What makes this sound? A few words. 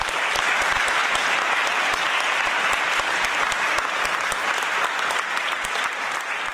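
applause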